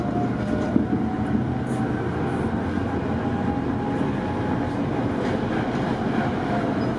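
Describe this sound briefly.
Tatra T5C5 tram heard from inside while running: a steady rumble of wheels on rail, with the traction motors' whine rising slowly as the tram gathers speed.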